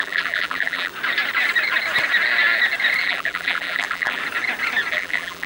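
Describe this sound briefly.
A flock of flamingos calling: a continuous din of many overlapping honking calls, with single clearer calls standing out here and there.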